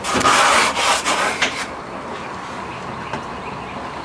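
Rubbing and scraping handling noise for about a second and a half, from a hand moving right at the camera near a refrigerator's wire shelf, followed by a few faint clicks.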